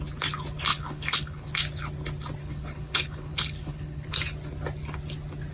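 Close-up chewing of a firm homemade chicken meatball: soft, sharp mouth clicks about twice a second, thinning out and stopping about four seconds in.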